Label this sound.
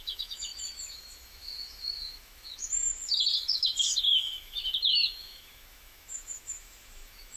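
songbird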